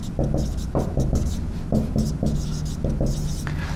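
Marker pen writing on a whiteboard: a faint string of short, separate strokes as two words are written out.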